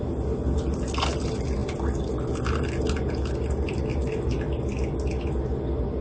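Water draining from the cavity of a whole poached chicken and dripping and trickling back into a pot of hot water in small irregular drips, over a steady low hum.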